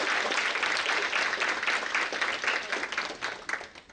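Audience applauding, thinning to scattered claps and dying away near the end.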